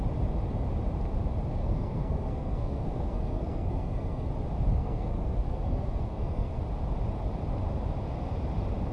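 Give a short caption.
Wind blowing across the microphone: a steady low noise with no separate events.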